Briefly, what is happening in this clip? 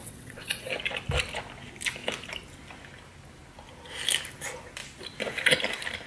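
Close-miked eating: biting into and chewing sauce-coated shrimp and other seafood, with wet, sticky mouth sounds and scattered sharp crunches and clicks.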